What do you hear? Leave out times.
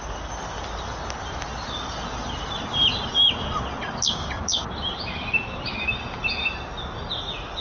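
Songbirds chirping in quick series of short, repeated notes.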